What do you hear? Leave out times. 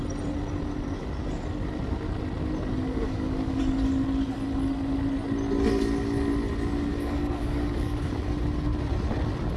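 Motorcycle riding, heard through a microphone inside the rider's helmet: a steady rumble of wind and road noise with the engine running.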